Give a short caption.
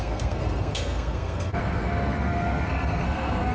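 Train running on the rails with a steady low rumble and a held tone over it.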